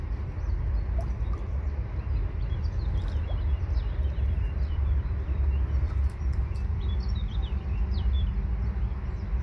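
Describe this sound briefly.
Small birds chirping in quick clusters of short high notes, on and off, over a steady low rumble.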